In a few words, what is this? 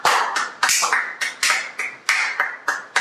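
hand clapping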